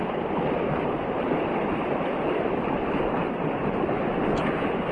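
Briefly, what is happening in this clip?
Steady rush of fast-flowing river water over shallow rapids.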